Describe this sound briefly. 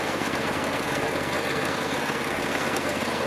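The small engine of a miniature railway locomotive running steadily, heard from the driving position as the train rolls slowly along.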